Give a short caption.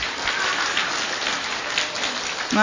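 Audience applauding: a dense patter of many hands clapping.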